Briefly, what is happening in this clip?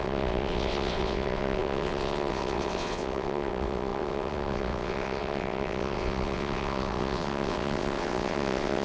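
Formula Renault single-seater race cars' engines running hard on the circuit: a steady, high-revving engine note that rises and falls slightly in pitch.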